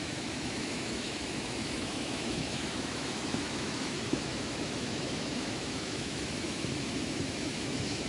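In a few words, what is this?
stream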